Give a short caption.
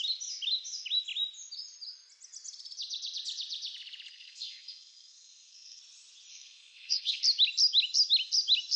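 Songbirds singing.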